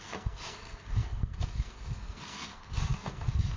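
Clear plastic wrapping and bags crinkling and rustling in irregular bursts as household items are unpacked by hand, over an uneven low rumble.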